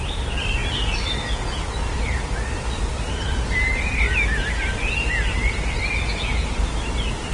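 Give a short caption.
Many small birds chirping and singing with quick short notes that sweep up and down, over a steady low rumble.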